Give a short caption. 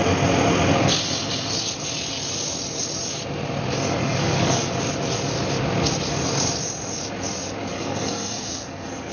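Wood lathe spinning a wooden sofa leg while a hand-held turning chisel cuts into it: a rough, rasping scrape over the hum of the lathe's motor.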